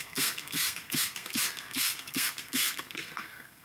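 Plastic trigger spray bottle spritzing the soil of a seed tray: a quick, even series of short sprays, about two or three a second, stopping about three seconds in.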